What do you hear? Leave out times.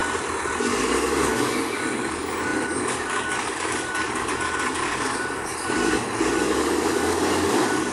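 XCMG GR135 motor grader's diesel engine running under load as it works over crushed gravel.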